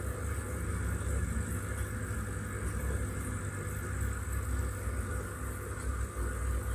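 Steady low hum and rumble of aquarium equipment running, with a faint constant high whine above it.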